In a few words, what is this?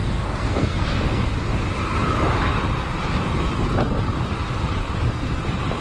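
dirt bike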